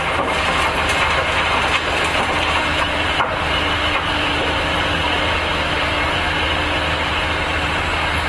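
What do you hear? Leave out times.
Rotary cutter head of a tunnelling machine grinding into rock, a dense, harsh grinding noise.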